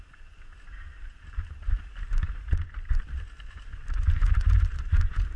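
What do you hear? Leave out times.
Canyon Strive full-suspension mountain bike descending a dusty dirt trail at speed, heard from an action camera on the rider: gusty wind rumble on the microphone over the hiss of tyres rolling on dirt, with frequent sharp clicks and clatters from the bike over bumps.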